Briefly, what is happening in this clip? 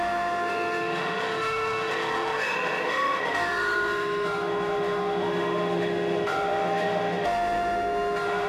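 Loud ringing of Russian Orthodox church bells in a festive Easter peal.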